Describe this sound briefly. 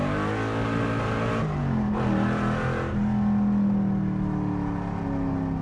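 1967 Mercury Cougar's 504-cubic-inch Ford FE big-block V8 under hard acceleration, the revs climbing and dropping several times as it shifts through the gears of its manual transmission.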